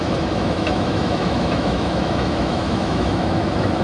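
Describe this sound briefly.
JCB 3DX backhoe loader's four-cylinder diesel engine running steadily under load while the backhoe arm digs in wet mud, with a few short knocks scattered through.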